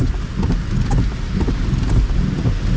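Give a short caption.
Rain falling on a Tesla's roof and windshield, heard inside the car's cabin: irregular ticks of drops over a steady low rumble.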